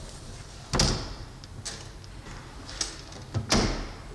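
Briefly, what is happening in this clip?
Scattered knocks and clicks of people moving about in a church after a service.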